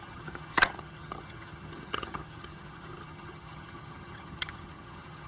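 Scattered sharp clicks and knocks from a 12V cordless drill/driver being handled, about seven in all, the loudest about half a second in, over a low steady hum.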